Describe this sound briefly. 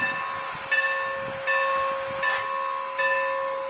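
Standing steam locomotive with steam up.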